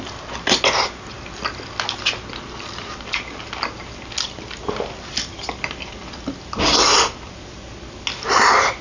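Close-up mouth sounds of a man eating chili with stringy melted cheese from a spoon: soft wet chewing clicks and smacks scattered through, with two louder breathy sounds about 7 and 8.3 seconds in.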